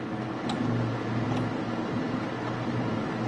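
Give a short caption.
Small electric drill running in long stretches while drilling screw holes through a laptop's bottom casing for the hinge screws, with a steady whine that stops and restarts several times. A few sharp clicks come from the casing or tools being handled.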